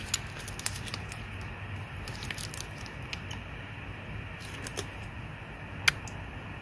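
Scattered light clicks and taps of metal parts as a brake pad retaining pin is worked through the caliper and pads against the pad spring, with one sharper click about six seconds in, over a faint low hum.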